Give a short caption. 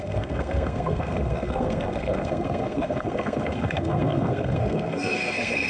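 Scuba diver breathing through a regulator underwater.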